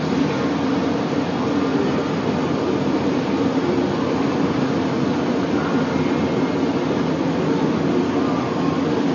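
Steady road noise heard inside a car driving on a rain-soaked highway: tyre noise on the wet road over a low engine drone.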